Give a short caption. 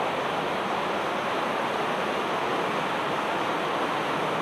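Rushing water of a mountain river or stream, a steady, even rush with no break.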